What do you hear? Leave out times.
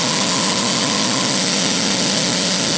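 Live-steam scale locomotive's boiler letting off steam: a loud, steady hiss that holds unchanged.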